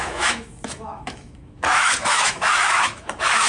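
Plastic wallpaper smoother rubbed hard across freshly hung wallpaper at the wall's corner: a short swipe at the start, then four quicker, louder rubbing strokes in the second half.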